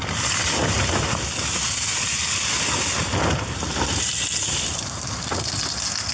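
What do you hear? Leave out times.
Gale-force wind buffeting the tent and microphone, a steady low rumble that swells and eases with the gusts.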